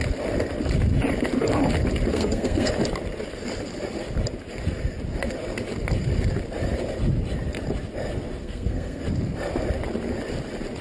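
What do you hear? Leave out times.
A mountain bike rolling fast over a dirt trail, heard from a head-worn camera: wind buffeting the microphone, with irregular low thumps and rattles as the bike goes over bumps.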